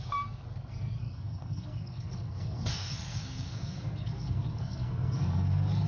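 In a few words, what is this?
dump truck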